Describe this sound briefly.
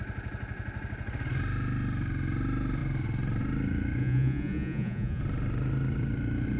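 Motorcycle engine running steadily.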